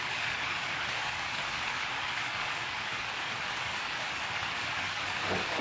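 Steady, even hiss of falling, splashing water. Near the end a short voice-like sound briefly rises above it.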